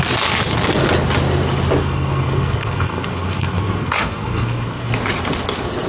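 Baseball trading cards being handled and flipped through by hand: light rustles and clicks at first, then a single sharper card snap about three and a half seconds in and a softer one near the end.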